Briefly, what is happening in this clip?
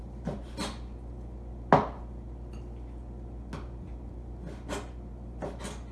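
Chef's knife cutting raw chicken thighs into strips, the blade knocking on a plastic cutting board in short, irregular strokes.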